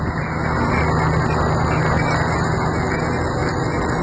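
A car engine running steadily close by, a low even hum.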